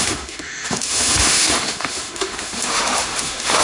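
Plastic wrapping rustling and crinkling as a large projector is turned around by hand on a plastic packing sheet, with a few light clicks and knocks of handling.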